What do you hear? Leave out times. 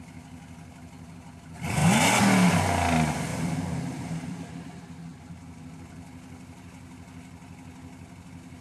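Jeep SUV's engine running through a side-exit exhaust at idle.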